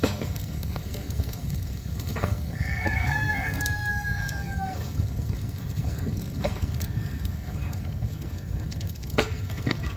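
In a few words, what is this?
rooster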